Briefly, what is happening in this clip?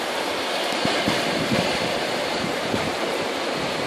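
Heavy rain pouring down as a dense, steady hiss.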